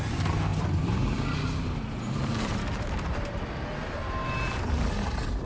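Chevrolet Silverado pickup's engine running hard while driving on desert dirt: its pitch rises and falls back about half a second in, over a steady low rumble.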